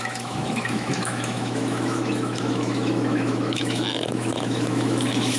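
Chilled beer wort running from a plastic transfer tube into a vessel of wort, a steady trickling splash over a steady low hum. Two light knocks come about four seconds in.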